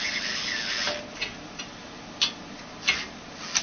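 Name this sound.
impact wrench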